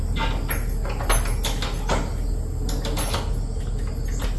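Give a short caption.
An old wooden plank door rattling and clicking in irregular knocks as a child's hands work at its latch, over a steady low hum.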